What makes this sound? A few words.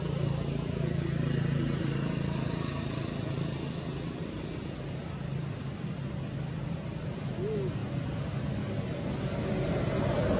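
traffic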